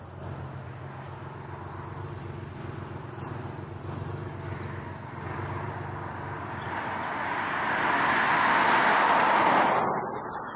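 BMW 440i Coupe with its turbocharged three-litre straight-six driving past: a steady low engine hum as it approaches, swelling into a loud rush of engine and tyre noise as it passes close by about eight and a half to nine and a half seconds in, then falling away quickly.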